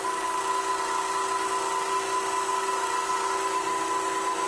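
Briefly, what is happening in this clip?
Tool post grinder's motor and small grinding stone spinning at high speed.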